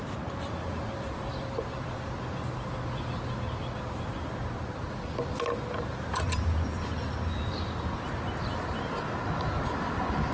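Roadside ambience: a steady faint hum of traffic, with a few sharp clicks about halfway through and a vehicle starting to approach, growing louder near the end.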